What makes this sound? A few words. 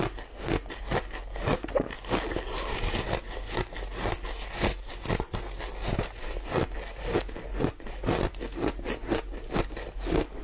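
ice chewing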